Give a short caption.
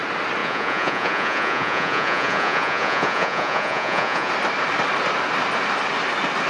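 A train passing close by: wagon wheels clattering over the rails with a thin steady squeal.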